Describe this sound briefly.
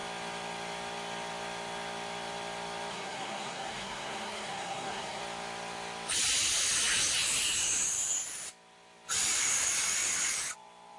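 Compressed-air blow gun blowing out a lawnmower carburetor's float bowl and jet passages in loud hissing blasts.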